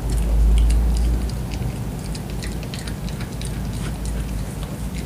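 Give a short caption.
Miniature schnauzer puppy chewing and gnawing a raw chicken drumstick: faint, irregular small clicks and crunches of teeth working meat and bone.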